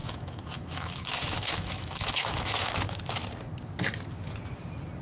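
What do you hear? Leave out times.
Foil trading-card pack being torn open and crinkled in a few short bursts of ripping.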